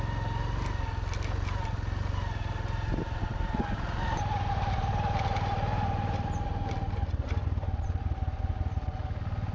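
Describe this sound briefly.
Motorcycle engine running steadily while being ridden, a continuous low rumble with a slightly wavering whine above it.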